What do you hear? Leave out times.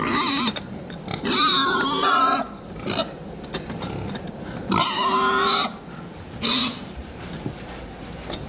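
Fattening pigs squealing.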